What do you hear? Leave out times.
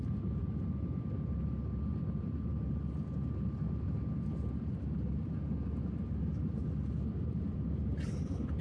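Steady low rumble of a vehicle in motion.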